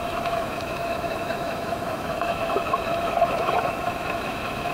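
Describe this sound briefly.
A distant boat engine heard underwater: a steady drone with several held pitches that waver slightly, with scattered faint clicks.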